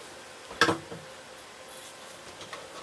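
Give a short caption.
Irregular clicks, knocks and rubbing of parts being handled as the drive belt and brush roll are fitted into the base of a Hoover Junior 1346A upright vacuum cleaner, with a few sharper knocks among them.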